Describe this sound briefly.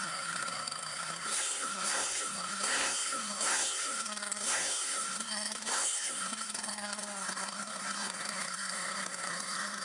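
.28 nitro RC buggy engine, running out of the chassis, idling steadily while its throttle is blipped.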